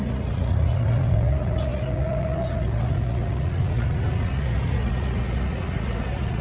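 Car engine and road rumble heard from inside a moving vehicle, a steady low drone.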